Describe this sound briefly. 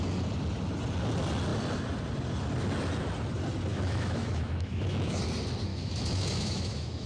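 Intermodal freight train's container well cars rolling past at close range: a loud, heavy rumble of steel wheels on rail.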